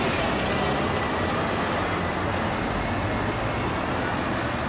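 Single-deck bus driving away, its engine and tyre noise slowly fading, with a faint whine that falls slightly in pitch.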